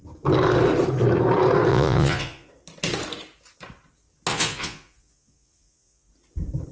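Hard plastic toy parts clicking and knocking as pieces of a toy pirate ship playset are pushed into place, with two sharp snaps in the middle. Near the start comes a loud, noisy sound lasting about two seconds, louder than the clicks.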